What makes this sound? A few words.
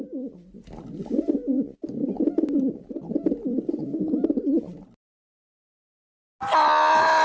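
pigeon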